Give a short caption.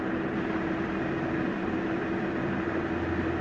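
Steady background hum and hiss with one constant low tone, unchanging, with no clicks or voices.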